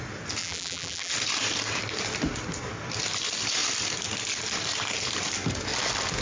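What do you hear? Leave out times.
Foil wrapper of a 2023 Topps Finest baseball card pack being torn open and crinkled, in several spells of crackling with short pauses between them.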